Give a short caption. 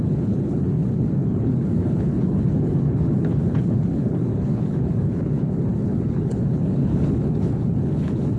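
Cabin noise of an Airbus A330 on its takeoff roll and liftoff: the engines at takeoff thrust make a loud, steady rumble, with faint scattered clicks and rattles.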